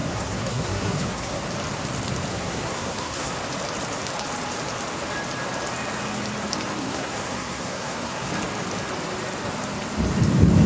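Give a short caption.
Steady rain falling, with rolls of thunder.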